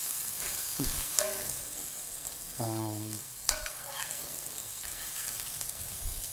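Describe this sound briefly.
Goat meat and onions sizzling in a metal pan while a metal spoon stirs them.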